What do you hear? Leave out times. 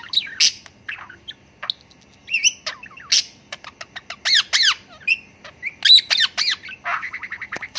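A king budgie (exhibition budgerigar) chattering. It starts with sparse single clicks.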